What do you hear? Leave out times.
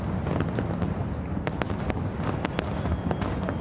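A large aerial fireworks display: a dense, continuous barrage of shell bursts, with constant crackling over a heavy low rumble of bangs.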